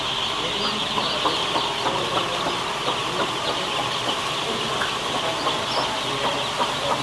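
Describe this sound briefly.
Dense, steady chorus of hundreds of day-old chicks peeping in a brooding shed, countless short high cheeps overlapping into a continuous din.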